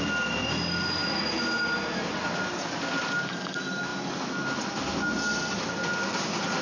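Forklift driving across a concrete floor, its warning alarm beeping steadily about twice a second over the running of the drive. A thin high squeal sounds briefly about half a second in.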